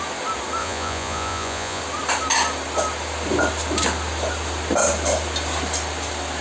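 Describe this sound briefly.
Several short knocks and clanks of metal tools and parts being handled.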